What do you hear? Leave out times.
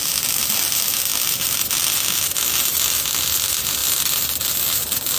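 Wire-feed (MIG) welding on a steel tube car frame: three runs of steady crackling sizzle.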